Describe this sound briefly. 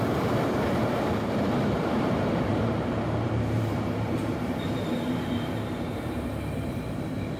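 Snälltåget locomotive-hauled passenger train pulling in along the platform and slowing down.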